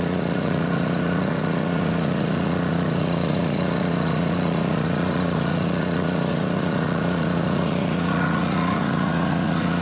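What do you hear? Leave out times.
Small gasoline engine running steadily at a constant speed.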